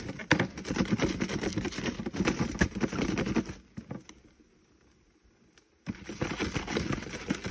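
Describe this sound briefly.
Small plastic esky being rolled back and forth on a concrete floor, the drink cans inside sliding and knocking against its walls as they are chilled in liquid nitrogen.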